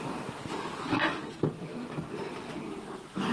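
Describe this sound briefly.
Scattered light clicks and scuffs of a Great Dane puppy moving about on wooden decking.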